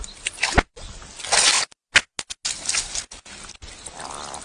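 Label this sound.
fish splash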